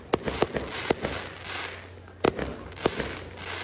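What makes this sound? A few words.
fireworks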